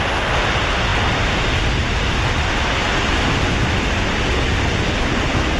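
Strong wind buffeting the microphone: a loud, steady rushing noise with a heavy low rumble.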